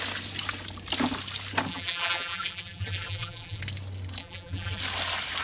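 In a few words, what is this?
pouring water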